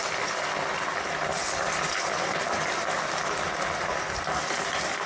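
Batter-coated cauliflower florets deep-frying in well-heated oil: a steady sizzle with many fine crackles as the freshly added pieces bubble hard.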